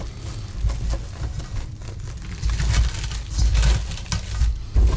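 Plastic cling wrap crinkling as it is stretched over a stainless steel mixing bowl and pressed down around the rim, with a few soft low bumps.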